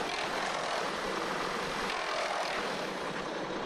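Steady outdoor background noise like a distant running engine, with a soft swell about one and a half seconds in.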